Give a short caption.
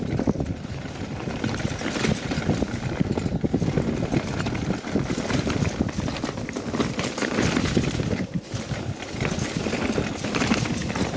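Electric mountain bike rattling and clattering over a rocky, rutted trail, its tyres rolling over loose stones and the frame and parts knocking on every bump. Among the clatter is a rattle that the rider takes for something having come loose.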